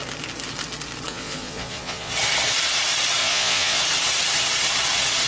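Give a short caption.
A slotted spatula scraping and tapping a frying pan.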